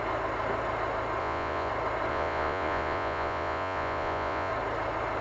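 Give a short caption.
Scania crane truck's diesel engine running steadily at a constant speed, driving the loader crane's hydraulics.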